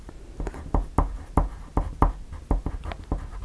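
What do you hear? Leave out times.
Wax crayon rubbed back and forth on paper to colour a swatch.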